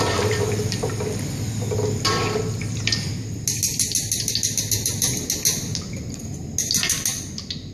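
Fried potato cubes draining in a wire strainer over a wok of hot oil: oil dripping back into the wok, with runs of quick, crisp crackling ticks from about three and a half seconds in.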